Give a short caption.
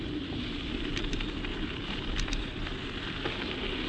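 Bicycle tyres rolling over a rough gravel road, picked up by a camera on the handlebar.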